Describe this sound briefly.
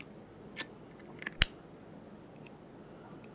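A metal flip-top lighter being fiddled with, its lid snapping open and shut in about a dozen sharp, irregular clicks, some with a brief metallic ring.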